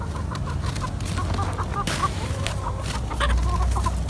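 Laying hens, Leghorns among them, clucking softly as they come out of the coop: a string of short, quiet clucks.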